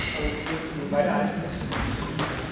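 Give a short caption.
A table tennis ball being hit back and forth in a doubles rally: short, sharp clicks of the plastic ball on the bats and table, one after another.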